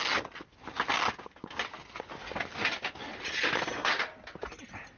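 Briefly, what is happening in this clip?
A knife shaving curls off a wooden stick to make a feather stick for fire lighting.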